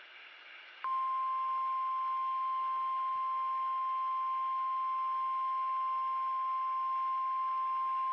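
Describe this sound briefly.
NOAA Weather Radio heard through a Kaito Voyager Pro weather alert radio's speaker. First come three short SAME end-of-message data bursts.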